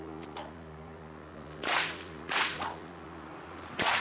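Bullwhip cracking during a fast figure-eight combination: two sharp cracks a little over half a second apart about two seconds in, and another right at the end.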